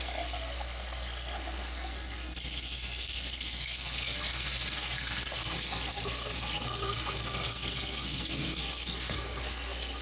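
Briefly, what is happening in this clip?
Kitchen tap running into a stainless steel bowl of red lentils while a hand swishes them through the water, rinsing the lentils.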